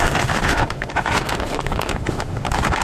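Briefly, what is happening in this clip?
Liquid sloshing and trickling in several short, irregular bursts.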